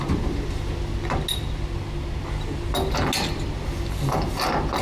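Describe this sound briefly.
Heavy steel Stillson pipe wrench working a threaded sprinkler-pipe joint: irregular metallic clicking and scraping as the jaws grip, slip and are reset on the pipe, with a few sharp ringing clanks. A steady low hum runs underneath.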